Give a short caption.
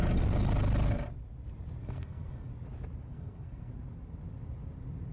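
Car in motion.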